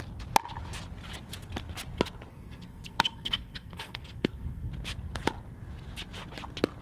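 Pickleball paddles striking a plastic ball in a doubles rally: sharp pocks about once a second, with fainter hits in between.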